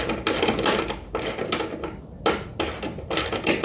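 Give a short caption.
Metal hand tools clicking and clanking in irregular bouts of rapid clicks.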